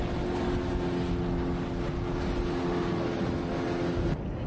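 Fishing boat's engine running steadily under way, a constant hum over rushing noise; it cuts off abruptly near the end.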